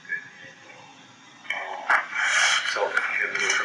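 Speech in a very poor-quality recording: faint hiss at first, then a muffled, distorted voice talking from a little under two seconds in.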